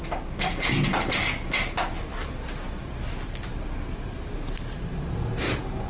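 Scattered knocks, clicks and rustles of people moving about and handling things, with one sharp click about four and a half seconds in and a short rustle about a second later.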